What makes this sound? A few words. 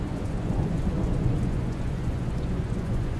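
thunderstorm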